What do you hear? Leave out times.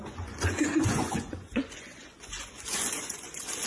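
A dog tugs a refrigerator's freezer drawer handle with its teeth and drags the drawer open, making irregular knocks and rattles.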